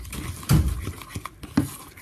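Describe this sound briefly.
Silicone spatula stirring wet glue slime in a bowl, with three sharp knocks.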